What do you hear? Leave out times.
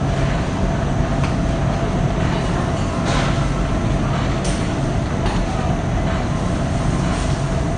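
Supermarket interior ambience.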